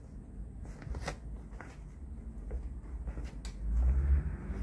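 A poodle nosing and pawing through a crumpled padded jacket on a wooden floor: fabric rustling with scattered light clicks. A low rumble swells up about four seconds in.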